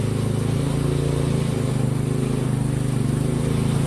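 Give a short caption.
Small 3–4 horsepower single-cylinder lawn-tractor engine on a homemade snow tractor, running steadily in two takes.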